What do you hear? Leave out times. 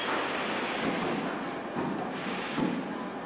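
Car assembly-line machinery running: a steady mechanical rumble from conveyors and overhead body carriers, with scattered metallic clanks and a few short whines.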